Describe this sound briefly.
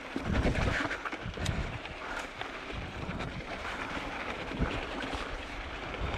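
Wind buffeting the microphone while an electric mountain bike rides down a rocky dirt singletrack: tyres rolling over dirt and stones, with frequent knocks and rattles from the bike.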